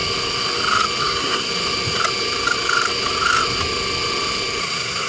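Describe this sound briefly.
Metal lathe running while turning a metal disc: a steady motor and gear hum with several held tones.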